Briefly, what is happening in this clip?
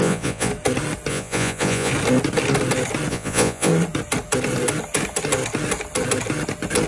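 Fortec four-colour plotting typewriter drawing Chinese characters with a pen: its motors buzz and tick rapidly as the pen head and paper roller jerk back and forth stroke by stroke.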